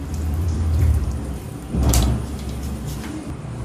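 Handling noise at a kitchen counter: a low rumble in the first second, then a single dull knock about two seconds in.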